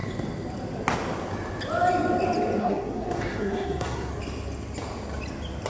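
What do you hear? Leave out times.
Badminton rally.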